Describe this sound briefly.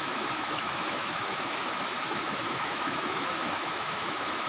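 Small rocky stream running steadily, its low flow splashing over stones into a pool.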